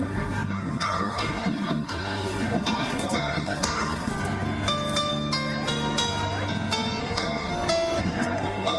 devinska nova ves, vinobranie
atmosphere at the wine harvesting feast in devinska nova ves